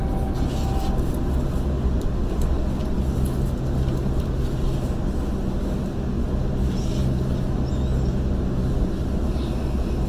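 Waratah A set double-deck electric train running between stations, heard from on board: a steady low hum with rail and running noise and a few light clicks.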